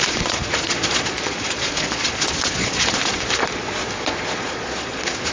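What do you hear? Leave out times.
Footsteps crunching through dry leaf litter and dry sticks cracking and knocking together as they are gathered and laid on a log pile: many sharp irregular cracks and rustles.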